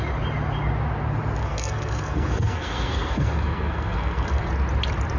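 A few light clicks of small plastic fountain hooks being handled, over a faint steady low rumble.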